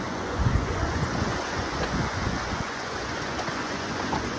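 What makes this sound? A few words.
rain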